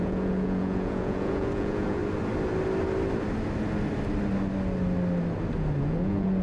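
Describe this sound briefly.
Turbocharged Toyota MR-S 1.8-litre four-cylinder engine running hard on track, heard from inside the cabin.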